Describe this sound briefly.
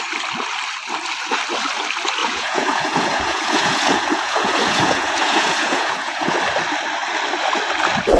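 Cattle wading through a shallow river: water splashing around their legs over a steady rush of flowing water.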